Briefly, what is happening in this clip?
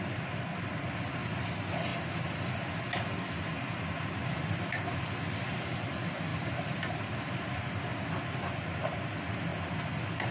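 Ground chili spice paste sizzling in hot oil in a wok while being stirred, over the steady whoosh of a range hood fan. About six short sharp ticks stand out at intervals.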